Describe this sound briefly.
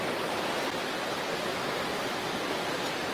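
A steady, even rushing noise like running water, with a few faint ticks.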